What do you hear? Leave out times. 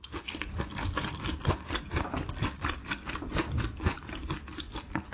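Close-miked eating sounds: wet chewing, smacking and clicking of the mouth on Korean beef-intestine hotpot (gopchang jeongol) with glass noodles.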